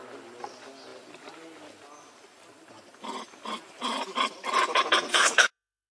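Infant macaque whimpering softly, then, about two and a half seconds in, screaming in distress in a rapid run of loud cries, about four or five a second, that cuts off suddenly just before the end.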